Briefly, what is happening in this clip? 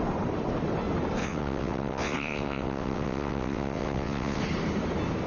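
Motorbike riding along a road: steady engine hum mixed with wind rushing over the microphone.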